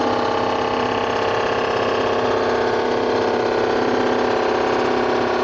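Rottler cylinder-head surfacing machine running, its spindle and cutter head making a steady, even machine whir with several held tones while it machines across the cylinder head.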